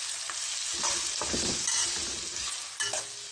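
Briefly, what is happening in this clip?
Sliced onion and garlic sizzling in hot oil in a wok while a metal spoon stirs them, with sharp clinks and scrapes of the spoon against the pan now and then.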